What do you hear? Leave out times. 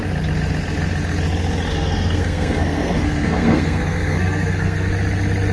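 Bulldozer's diesel engine running steadily.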